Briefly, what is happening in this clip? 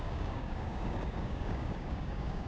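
Honda CBR500R's parallel-twin engine running while the motorcycle is ridden, with wind rushing over the microphone.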